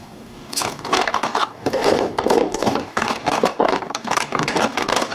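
Plastic makeup compacts clicking and clattering against a clear acrylic drawer organizer as they are pushed back into its slots. A dense run of small knocks starts about half a second in.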